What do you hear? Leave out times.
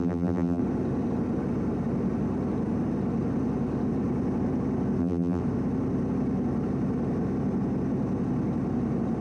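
The Cummins ISM diesel engine of an MCI D4500CL coach running steadily at highway speed, with road noise, heard from inside the coach.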